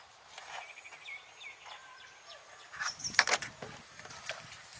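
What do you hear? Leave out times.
A knife cutting up skinned rabbit on a metal tray, giving a few sharp knocks and clicks of the blade against the tray between quieter handling sounds. Small birds chirp faintly now and then.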